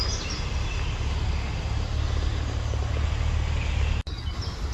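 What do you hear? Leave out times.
Woodland ambience.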